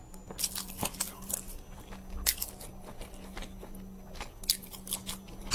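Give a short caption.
Close-miked eating of large baked stuffed buns: bites into the bun and chewing, with many small sharp clicks and crackles from the mouth.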